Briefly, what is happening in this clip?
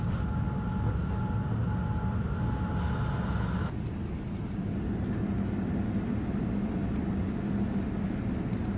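Cabin noise of a Boeing 787-9 on the ground, heard from a window seat over the wing: the Rolls-Royce Trent 1000 engines and the airframe give a loud, steady rumble with a steady whine on top.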